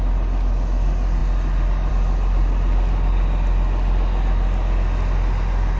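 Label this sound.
bus engine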